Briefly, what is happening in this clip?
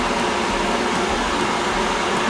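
Imusa Easy Fry 4.2 L air fryer running while it preheats.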